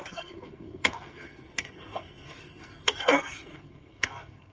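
A metal spatula scraping and knocking against a metal kadai as soya chunks are stirred into a thick masala. There are about half a dozen sharp, uneven clinks.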